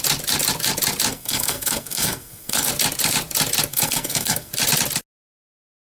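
Typewriter keys struck in a quick run of clicks, with a short pause about halfway and a harder strike as typing resumes; it stops about a second before the end.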